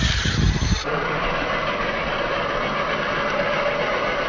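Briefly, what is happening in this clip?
Scale RC truck driving through water and mud: its electric motor runs while the tyres splash and churn.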